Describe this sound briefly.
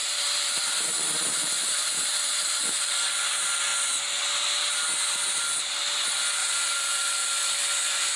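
Angle grinder running at full speed, its disc grinding down a small silver bar held in locking pliers: a steady motor whine under a loud high hiss of metal being ground away.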